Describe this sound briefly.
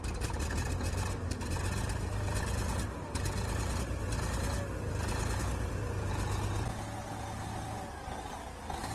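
Bulldozer's diesel engine running loudly.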